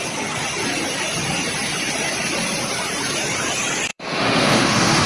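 Water rushing out of a raised dam gate in a steady rush of white noise. It cuts out briefly about four seconds in and comes back louder.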